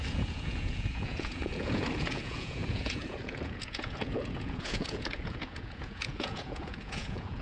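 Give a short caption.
Mountain bike ridden fast down a dirt singletrack, heard from a camera mounted on the rider: wind buffeting the microphone over a rumble of tyres on dirt, with frequent knocks and rattles from the bike as it hits roots and bumps.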